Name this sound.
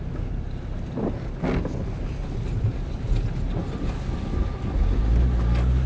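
car engine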